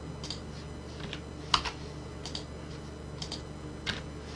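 Computer keyboard and mouse clicking as keys are tapped to add nodes, mostly in quick pairs about once a second, the loudest click about one and a half seconds in.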